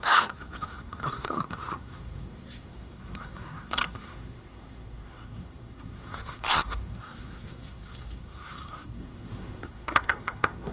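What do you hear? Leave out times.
Plastic toy-shaped containers and a zippered pouch handled at close range: scattered sharp clicks and taps with short crackly rustles as lids come apart and foam beads and glitter are tipped into a glass tray.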